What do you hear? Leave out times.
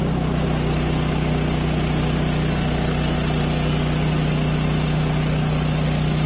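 Woodland Mills HM130 portable band sawmill running steadily under its Kohler engine while the blade cuts through a red pine log.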